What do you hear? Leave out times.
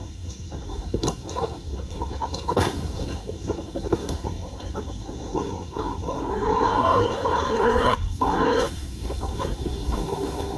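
Domestic chickens clucking.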